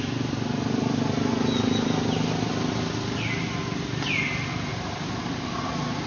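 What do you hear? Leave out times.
Outdoor background noise with about four short, faint high chirps that fall in pitch.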